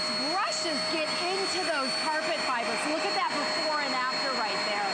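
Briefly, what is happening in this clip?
Hoover Spotless portable carpet spot cleaner running with a steady whine as its suction hand tool is worked back and forth over a stain on carpet, drawing up the cleaning solution.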